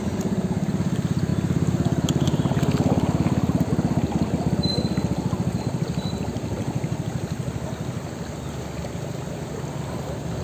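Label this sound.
river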